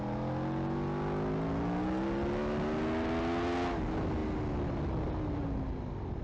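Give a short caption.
Aprilia Tuono V4R's V4 engine through an Ozdany exhaust, heard onboard.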